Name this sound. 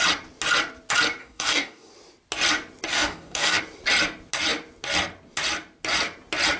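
file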